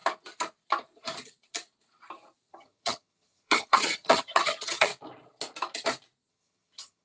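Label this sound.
die-cutting machine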